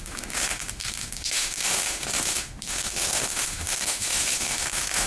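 Plastic shrink-wrap film crinkling and crackling as it is pulled off a CD jewel case, a dense run of small crackles throughout.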